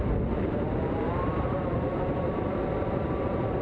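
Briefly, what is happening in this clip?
Airflow rushing past a hang glider in flight, loud on the glider-mounted camera's microphone.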